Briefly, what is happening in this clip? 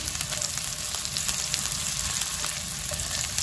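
Chicken cutlets sizzling as they fry in hot oil in a frying pan, with scattered clicks and scrapes of a fork turning them.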